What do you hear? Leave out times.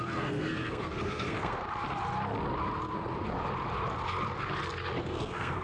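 Ford Mustang drift cars sliding in tandem: engines revving up and down, with tyres squealing and skidding throughout.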